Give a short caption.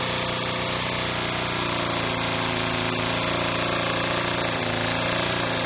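Firman FPG1500L four-stroke gasoline generator engine running steadily.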